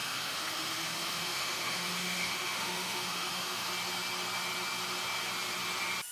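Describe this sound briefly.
Random orbit sander running on a walnut slab with a vacuum dust-extraction hose attached.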